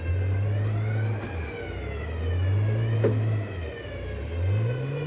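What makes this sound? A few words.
car engine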